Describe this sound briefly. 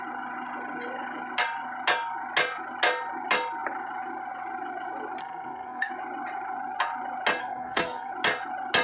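Hammer blows on the steel frame of a tractor disc plough.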